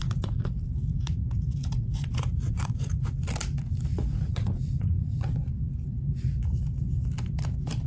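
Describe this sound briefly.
Crinkling and crackling of a metallized anti-static bag holding a RAM module as it is handled and opened. The crackles come irregularly.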